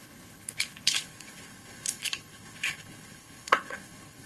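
Small plastic and glass cosmetic bottles being handled, giving a series of sharp clicks and taps, the loudest about three and a half seconds in.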